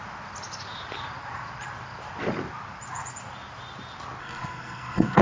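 A few faint bird chirps over quiet outdoor background, then near the end a short knock and a loud thump on a wooden picnic table, which fits hands slapping down on the tabletop for a Kong vault and jolting the camera that stands on it.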